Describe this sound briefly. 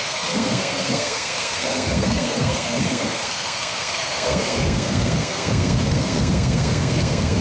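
Floodwater rushing and churning as it pours through the open gates of a river barrage: a steady, dense noise of turbulent water with a low rumble that keeps swelling and fading.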